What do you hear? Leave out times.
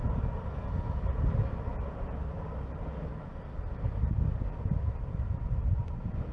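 Climax geared steam locomotive running along the track and fading into the distance, with wind buffeting the microphone in low gusts.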